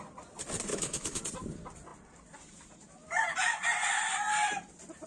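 A caged gamecock rooster crows once, about three seconds in, a call of about a second and a half that drops at the end. Before it there are light clicks and rustling.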